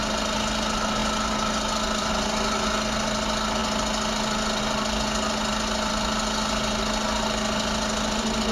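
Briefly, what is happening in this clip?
Dental suction unit running steadily: a loud, even motor drone with a low hum and several higher steady tones that do not change.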